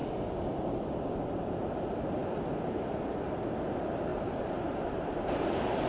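Ocean surf washing up the beach under a steady low rumble of wind on the microphone; the hiss of the wash grows a little near the end.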